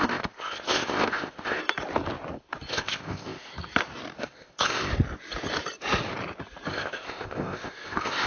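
Irregular rustling and scraping noise from a phone being handled, its microphone rubbing against a jacket as it moves, in uneven bursts about a second apart.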